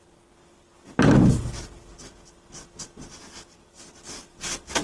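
A single sudden loud thump about a second in, fading over about half a second, followed by a few faint clicks and scrapes of handling at the fiberglass canoe hull.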